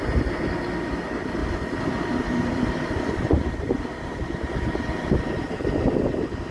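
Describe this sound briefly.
A mobile crane's engine running steadily, with wind rumbling on the microphone.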